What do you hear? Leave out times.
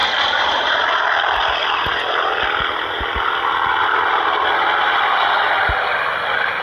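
Steady drone of a WWII fighter plane's piston engine from a film soundtrack, heard through a screen's speaker and re-recorded.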